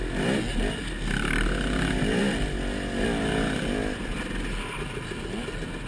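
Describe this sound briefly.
Off-road motorcycle engine revving up and easing off again and again under racing.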